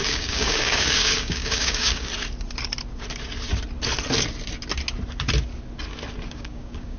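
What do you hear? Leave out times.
A thin plastic wrapper bag is crinkled and torn open to unwrap a small plastic toy, with cardboard packaging handled alongside. The rustling comes in irregular bursts.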